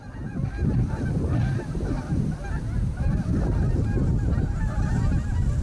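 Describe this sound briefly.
A flock of Canada geese honking overhead, many calls overlapping.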